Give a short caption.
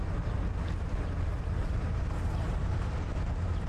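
Wind buffeting the microphone: a loud, steady, low rumble with a noisy hiss over it.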